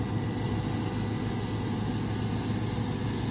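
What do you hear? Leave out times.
Hitachi hydraulic excavator's diesel engine running steadily as the machine works, a low, even hum throughout.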